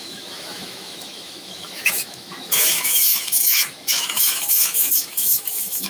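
Surgical suction tip drawing blood and fluid out of an open wound: a faint steady high whine, then from about one and a half seconds in, irregular wet slurping hisses as the tip takes up fluid.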